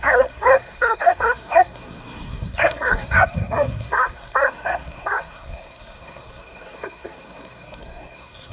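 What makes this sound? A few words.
animal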